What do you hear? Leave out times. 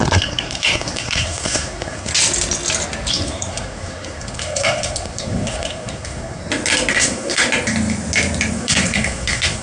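Mustard seeds crackling in hot oil in a kadai.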